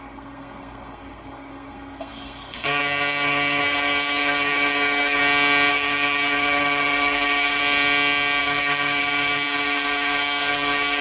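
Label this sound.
TIG welding arc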